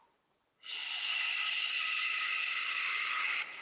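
A man's long, slow breath out through pursed lips, a steady hiss that starts about a second in, lasts nearly three seconds and stops abruptly. It is a deep breath in a guided breathing exercise.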